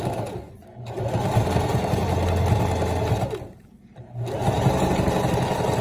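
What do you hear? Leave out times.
Domestic sewing machine running, stitching black binding trim onto stretch fabric in four runs with three short pauses.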